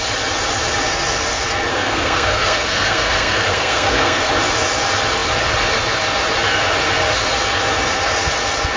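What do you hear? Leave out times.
Electric belt grinder running with a steel knife blade pressed to the abrasive belt, grinding the blade: a steady grinding hiss over the motor's hum.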